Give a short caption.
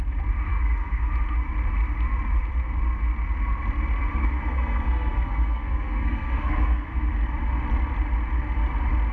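Steady wind rumble on the microphone with road noise from travelling along a road. It is loud and unbroken, with no separate events.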